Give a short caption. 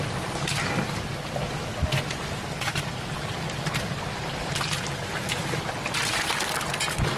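Raw chicken pieces dropping into a large pot of hot, oily biryani masala, sizzling and crackling.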